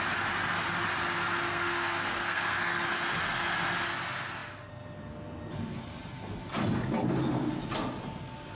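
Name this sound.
angle grinder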